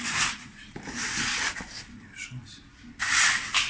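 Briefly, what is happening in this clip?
Bubble wrap and plastic packing rustling and crinkling in irregular bursts as they are pulled off and handled.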